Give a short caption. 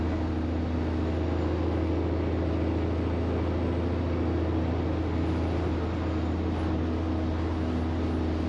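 Semi truck's diesel engine pulling on the road with a steady low drone.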